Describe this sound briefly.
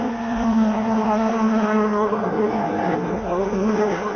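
Several open-wheel single-seater race cars passing at speed one after another, their high-revving engine notes overlapping and shifting in pitch as they go by.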